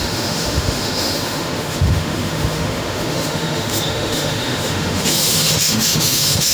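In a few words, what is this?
vehicle engine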